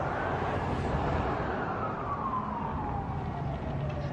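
Emergency-vehicle siren wailing: one slow rise in pitch followed by a long fall, starting to rise again at the very end, over steady background noise.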